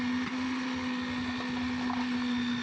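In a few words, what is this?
concrete mixer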